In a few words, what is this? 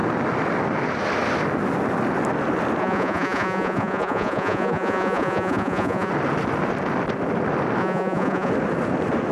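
wind and skateboard wheels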